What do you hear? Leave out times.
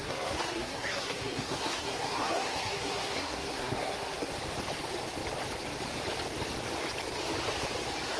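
Surf washing steadily onto a sandy beach, with wind rushing over the microphone.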